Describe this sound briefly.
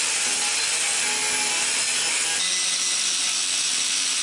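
Angle grinder grinding a weld seam down on a steel plate: a steady, harsh grinding in long runs.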